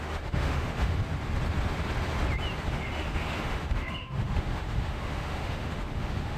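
DAF concrete mixer truck's diesel engine running steadily at rest, mixed with heavy wind buffeting the microphone.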